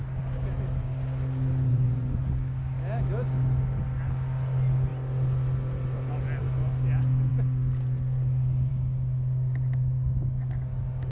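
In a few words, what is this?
boat motor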